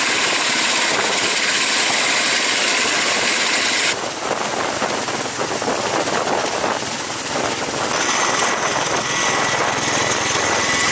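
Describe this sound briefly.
CMV-22B Osprey's twin turboshaft engines and proprotors running, a loud steady turbine hiss and rotor noise.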